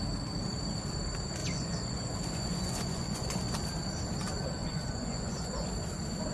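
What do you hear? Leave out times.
Insects shrilling steadily, two unbroken high tones, over a low rumbling background noise, with a few brief sharp clicks.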